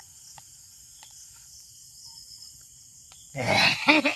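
Crickets chirping steadily at night, with a few faint ticks; about three and a half seconds in a man lets out a loud, harsh vocal outburst lasting under a second.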